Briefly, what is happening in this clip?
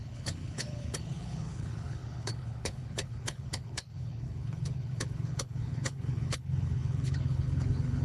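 Cleaver chopping a fresh green coconut on a wooden block.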